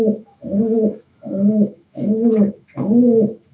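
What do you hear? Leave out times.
Domestic pigeons cooing.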